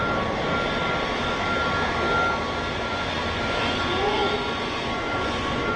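Steady rushing, jet-like machinery noise with two faint steady high tones running through it, holding an even level.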